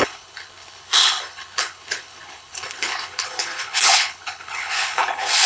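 A stylus pen's small box and packaging insert being handled: one sharp snap about half a second in, a few lighter clicks, then rustling and scraping as the contents are worked out of the box.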